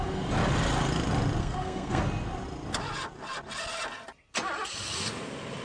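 Car engine running, with a sharp click about two and a half seconds in and the sound briefly dropping almost to silence about a second and a half later.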